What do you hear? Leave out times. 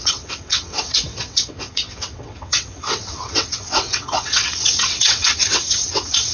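A person chewing and biting crunchy food with rice.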